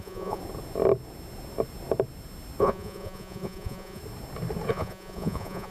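Handling noise from a rifle-mounted scope camera being carried through undergrowth: a low rumble with a few knocks and rustles, the loudest about half a second in and again about two and a half seconds in.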